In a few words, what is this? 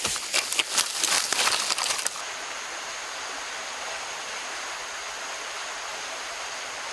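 leaves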